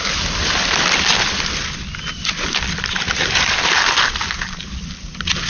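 Dry fallen leaves and grass rustling and crackling as gloved hands pull a mushroom from the leaf litter, with small sharp snaps and clicks; it is louder about a second in and again around four seconds in.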